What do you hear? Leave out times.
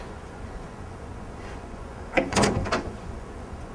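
A door being opened.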